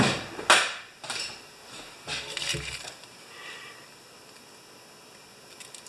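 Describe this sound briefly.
Short rustles and knocks of things being handled on a workbench.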